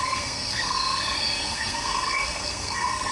顏氏牧場, 埔里鎮桃米里 - In the morning
birds sound
Zoom H2n MS+XY
Puli Township, 水上巷28號